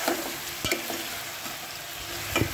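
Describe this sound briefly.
Chicken pieces and browned onions sizzling in oil on high heat in a metal pot, stirred with a ladle that clicks and scrapes against the pot at irregular moments. The chicken is being fried dry of the water it releases.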